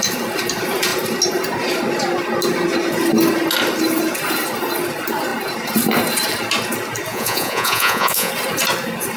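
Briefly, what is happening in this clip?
Irregular light clicks and taps as a new tip seal is pressed by gloved hands and a wooden dowel into the spiral groove of a dry scroll pump's outboard housing.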